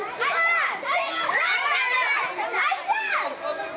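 A group of children shouting and calling out as they play, many high voices overlapping and rising and falling in pitch.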